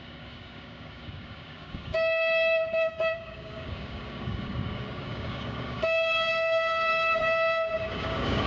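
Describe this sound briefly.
CFR LDH1360 diesel-hydraulic locomotive sounds two horn blasts.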